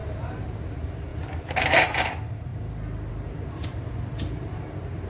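Small hard objects clinking together: one loud jangle about one and a half seconds in, then a few light clicks near the end.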